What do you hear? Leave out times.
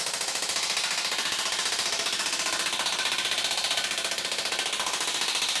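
Pneumatic air hammer with a round forming head hammering rapidly and continuously on a thin copper sheet over a sandbag, as the metal is flow-formed into domes.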